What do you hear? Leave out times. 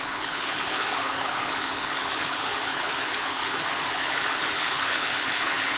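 Steady sizzling hiss of cabbage and minced beef frying in a pan.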